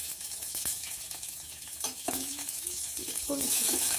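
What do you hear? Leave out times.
Tempering frying in hot sesame oil in a stainless steel pot: mustard seeds, curry leaves, a dried red chilli and chopped garlic sizzling and crackling as a steel ladle stirs them, with a few sharp clicks of the ladle against the pot.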